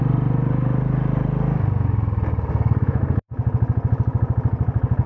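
A vehicle engine running steadily with a rapid, even pulse. The sound cuts out for an instant just before three and a half seconds in, then the same engine carries on.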